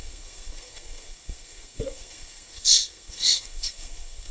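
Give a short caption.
Scattered light clicks and taps of a laptop being taken apart by hand as its parts and cables are handled.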